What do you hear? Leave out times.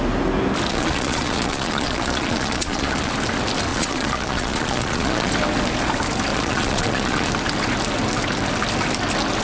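Thick tteokbokki sauce simmering in a large flat pan, a steady hiss of many small bubbles popping.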